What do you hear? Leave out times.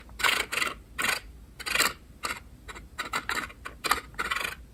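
Wooden parts of a small hand-worked cat-and-mouse automaton scraping and clicking against each other as it is moved back and forth. The strokes are short and come in several runs, with pauses between them.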